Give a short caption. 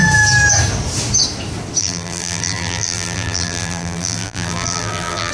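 Roosters crowing several times.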